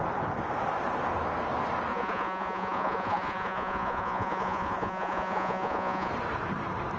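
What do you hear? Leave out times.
Essex Terminal Railway #9, an 0-6-0 steam locomotive, working past with its train of cabooses and passenger coaches: a loud, steady rush of running noise.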